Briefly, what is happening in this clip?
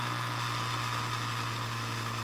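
Vehicle engine running steadily at cruising speed, with tyre and road noise. The drone holds an even pitch, drifting only slightly.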